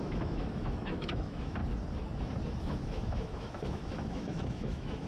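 The 15-inch gauge 2-8-2 steam locomotive River Mite and its train running along the line: a steady low rumble with frequent sharp clicks and knocks of the wheels over the rail joints, several a second at uneven spacing.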